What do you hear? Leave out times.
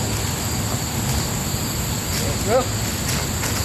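Steady high-pitched chirring of insects in woodland, with a few soft knocks and rustles as rope is handled at a tree.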